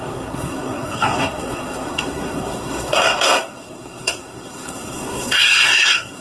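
Metal utensil clinking and scraping on an iron tava (griddle) as melting butter is spread across it, over a faint steady hiss. A couple of sharp clinks come about two and a half seconds in, and the longest scrape about five and a half seconds in.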